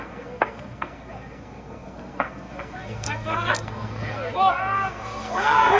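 A few isolated sharp knocks, then from about halfway several people shouting and calling out at once, growing louder toward the end.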